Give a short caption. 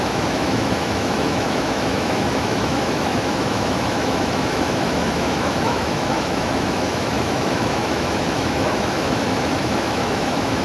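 Small waterfall pouring over a rock ledge into a pool: a steady, unbroken sound of falling water.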